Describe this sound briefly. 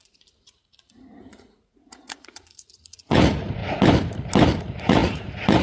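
A few faint clicks.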